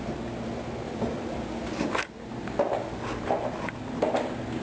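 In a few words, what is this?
hum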